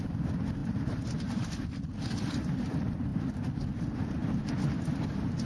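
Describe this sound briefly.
Wind buffeting a helmet-mounted camera's microphone at speed on a downhill mountain-bike run, a steady low rumble, with scattered clicks and rattles from the bike over the dirt trail.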